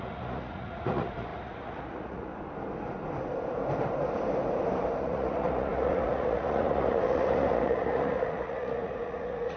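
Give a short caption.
Tokyu 3000 series train's Toshiba IGBT VVVF inverter and traction motors whining in several tones that climb in pitch as the train accelerates, with a few sharp clicks from the wheels.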